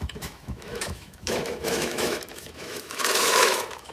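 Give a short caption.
Cow eating pelleted feed from a bucket: irregular rustling and crunching as its muzzle works through the pellets.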